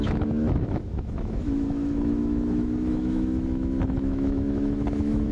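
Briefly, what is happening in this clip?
Sport motorcycle with a loud exhaust accelerating through traffic.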